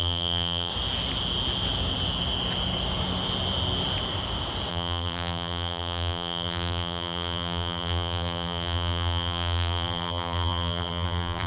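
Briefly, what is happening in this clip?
Steady chorus of night insects: a continuous high, shrill trilling drone with no breaks.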